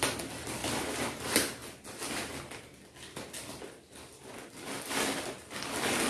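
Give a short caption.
A courier parcel being handled: irregular rustling and crinkling of its plastic packaging, with light knocks and scrapes.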